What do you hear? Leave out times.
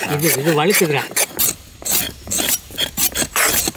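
Steel spoons scraping the skin off raw bottle gourds.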